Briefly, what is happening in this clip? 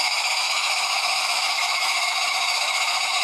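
Jensen 20G toy steam engine running, its exhaust steam making a loud, steady hiss through the Ozsteamdemon chuff pot, with no clear beat.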